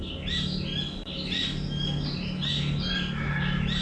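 Small animals chirping, short high chirps about three a second, over a steady low hum.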